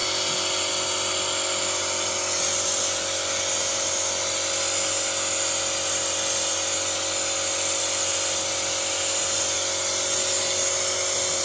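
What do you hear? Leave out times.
Running petrol car engine heard close up in the engine bay: a steady high-pitched whine and hiss while carbon cleaner fluid is fed into the intake manifold through a hose.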